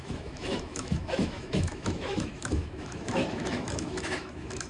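Irregular light clicks and taps, several a second, from small objects being handled against plastic cups and a tabletop.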